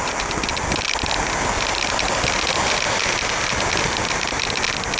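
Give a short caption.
Bicycle rolling along a city road with a bike-mounted camera: wind buffeting the microphone and road rumble, with frequent small rattles and clicks from the bike and mount.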